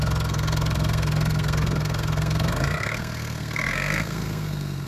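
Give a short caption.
Perkins 4.236 four-cylinder diesel engine on a test run.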